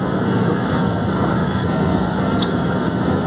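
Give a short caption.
Casagrande C6 drill rig drilling a cased hole with a down-the-hole hammer: a steady, loud mechanical din of the hammer and the rig running, while compressed air flushes the cuttings out as dust.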